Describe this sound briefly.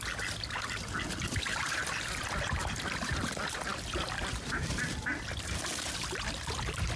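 Domestic ducks quacking now and then while they swim and dabble, with light splashing of water as they dip their heads and bills into a small pool.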